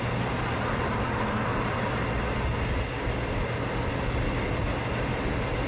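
Steady low mechanical rumble that runs evenly throughout, with a few faint light clicks over it.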